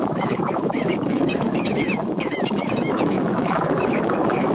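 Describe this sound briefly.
Several black-necked stilts calling over one another.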